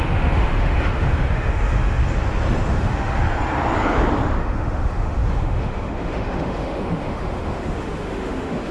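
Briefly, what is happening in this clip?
Wind rushing over the camera microphone and tyre noise from a Vsett 10+ electric scooter riding at speed, with faint whining tones that rise and fall.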